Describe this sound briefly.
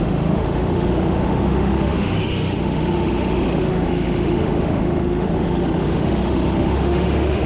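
Onboard sound of a rental kart's small petrol engine running at steady throttle as it laps. Short high squeals come several times, from tyres sliding in the corners.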